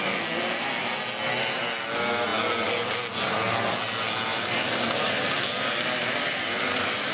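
A pack of classic motocross motorcycles racing past, their engines revving up and down in a dense overlapping buzz.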